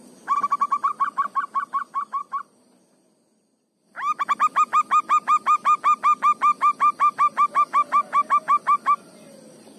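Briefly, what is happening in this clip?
Zebra dove (perkutut) calling.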